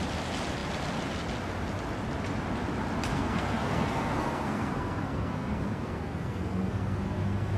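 Outdoor street traffic noise with wind on the microphone: a steady rush that swells around the middle as a vehicle passes, with a low engine hum coming in near the end.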